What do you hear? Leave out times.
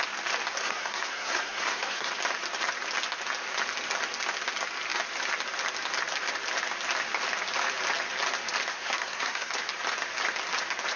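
Large crowd applauding: a dense, steady mass of many hands clapping.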